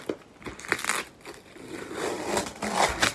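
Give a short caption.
Plastic and paper packaging crinkling and tearing by hand in irregular bursts.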